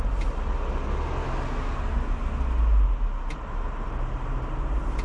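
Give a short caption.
A car driving, heard from inside the cabin: a steady low rumble of engine and road noise.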